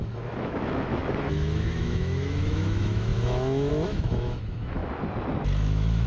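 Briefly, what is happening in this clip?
MV Agusta F3's inline-three engine accelerating hard through the gears, its note rising with the revs and dropping back at each upshift, several times over.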